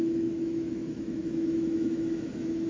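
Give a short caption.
Jet airliner engines running at taxi idle, a steady droning tone over a rushing noise.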